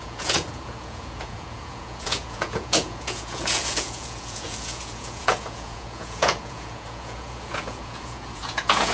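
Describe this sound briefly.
Hands unwrapping and opening a shrink-wrapped cardboard trading card box: scattered plastic crinkles and rustles and light taps of cardboard.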